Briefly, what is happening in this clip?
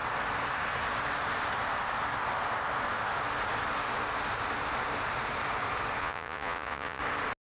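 New Holland CR10.90 combine harvesters running steadily under load while cutting and threshing grain: a continuous machine noise with a steady hum in the first part.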